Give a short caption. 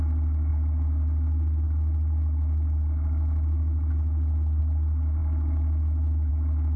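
A boat's engine idling steadily, a deep even hum with no change in pitch.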